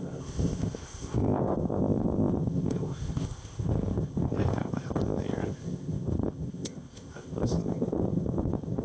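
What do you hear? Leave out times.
Muffled, indistinct talking close to the microphone.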